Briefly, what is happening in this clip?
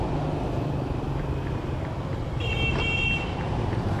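Road traffic and a steady engine hum while moving along a city street.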